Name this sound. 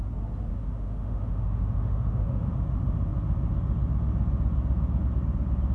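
diesel locomotive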